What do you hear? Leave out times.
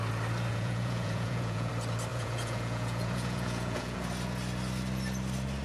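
Diesel engines of a dump truck and a small crawler dozer running, revving up and down.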